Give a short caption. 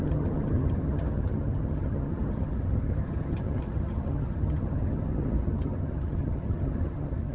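Car driving through town, heard inside the cabin: a steady low rumble of road and engine noise.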